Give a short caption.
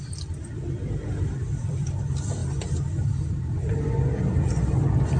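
Inside a car.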